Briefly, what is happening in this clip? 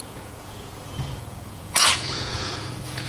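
A Crosman Legacy 1000 multi-pump air rifle fires a single BB at a coconut target at point-blank range.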